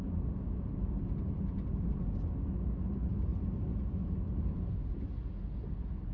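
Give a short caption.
Car driving, with a steady low rumble of engine and tyres on the road.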